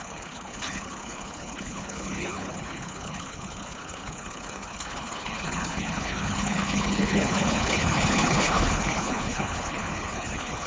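Diesel engines of a Belarus tractor and a Massey Ferguson 240 tractor running while coupled nose to nose and pushing against each other in a tractor contest. The engines grow louder from about halfway through, peak, then ease off slightly near the end.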